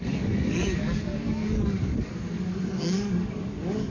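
Wind buffeting the microphone over the running engines of motocross bikes on the track, with a wavering engine note.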